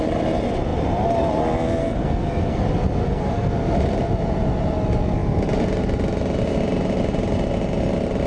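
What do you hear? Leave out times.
Dirt bike engine running steadily at cruising speed, its note rising and falling briefly a couple of times, with wind noise on a helmet-mounted microphone.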